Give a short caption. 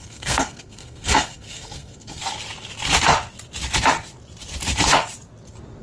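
Kitchen food-prep sounds: a knife knocking irregularly on a cutting board, with other handling clicks.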